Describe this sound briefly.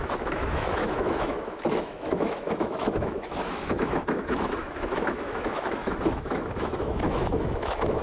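Wind rumbling on the microphone, with footsteps crunching through snow in a quick, uneven series.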